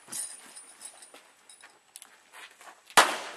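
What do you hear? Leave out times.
Revolver shots at steel targets.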